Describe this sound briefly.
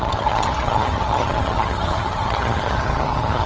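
Wind rumble and wet-road noise from a bicycle ride in the rain, with a steady hum.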